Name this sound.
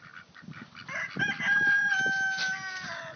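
rooster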